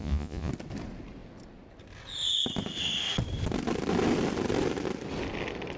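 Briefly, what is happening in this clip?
Aerial fireworks display.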